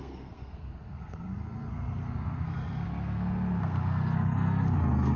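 A car's engine running and growing steadily louder as the car approaches, loudest near the end.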